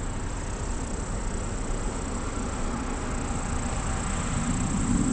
Saint-François-de-Sales, France - insectes
Stridulations dans la prairie.
Auvergne-Rhône-Alpes, France métropolitaine, France